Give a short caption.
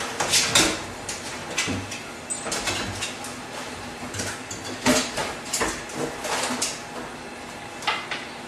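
Wooden kitchen drawers knocking and rattling under a dog climbing the pulled-out drawers, with the scrabble of claws on the wood, in irregular clusters of sharp knocks and clatters.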